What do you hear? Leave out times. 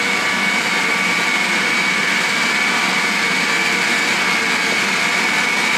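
Small wheeled painting robots running across the floor: a steady electric motor whir with several thin whines that waver now and then, plus a few faint ticks.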